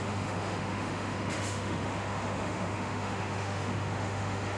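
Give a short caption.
5-foot spindleless rotary veneer peeling lathe with twin electric motors running under load as it peels a rubberwood log into veneer. A loud, steady machine noise with a strong low hum, and a few faint ticks.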